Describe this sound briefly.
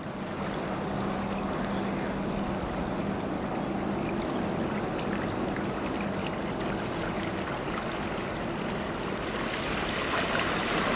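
Steady wash and trickle of water around a small sailboat's hull as it motors under electric drive.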